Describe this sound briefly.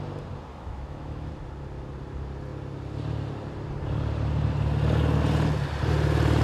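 1965 BSA Lightning 650 parallel-twin engine running as the bike is ridden along the road.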